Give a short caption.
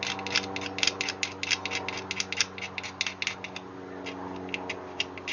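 Razor blade scraping paint off a metal ground point on the engine.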